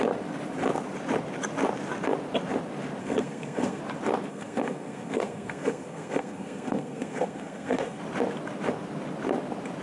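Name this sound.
clay chewing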